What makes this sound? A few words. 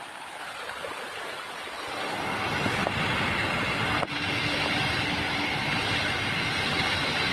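water splashing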